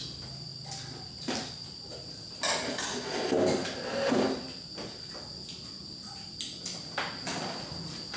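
Spoons and forks clicking and scraping on plates and bowls, with a few louder knocks about three and four seconds in, over the steady high chirring of crickets.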